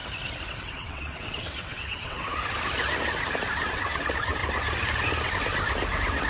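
Small electric motors and gears of a toy remote-control stunt car whining as it drives over rough ground, getting louder about two and a half seconds in.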